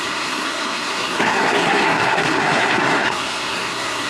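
A small stream running steadily, with a louder rush of water for about two seconds in the middle that starts and stops suddenly.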